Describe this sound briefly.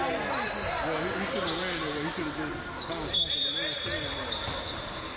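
Basketball game in a gym: the ball bouncing on the court amid spectators' and players' voices, echoing in the large hall.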